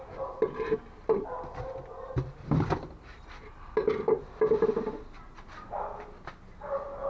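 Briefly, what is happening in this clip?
A dog whining, in drawn-out pitched cries.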